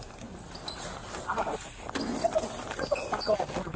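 Body-camera audio of a scuffle: indistinct, muffled voices with a scattered string of knocks and bumps as the camera is jostled.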